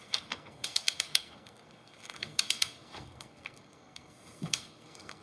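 Torque wrench's ratchet head clicking in two quick runs of about half a dozen clicks each, then a single click later, as wheel spacer nuts are torqued down one after another.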